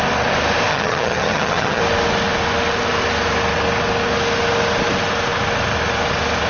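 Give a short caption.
Heavy engine running steadily, with a steady whine over it that changes pitch a few times.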